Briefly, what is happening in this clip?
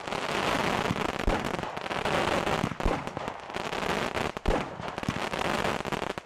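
Thunderbore firework barrage firing continuously.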